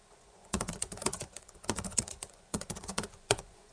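Typing on a computer keyboard: an irregular run of keystrokes starting about a second in, ending with one louder keystroke near the end.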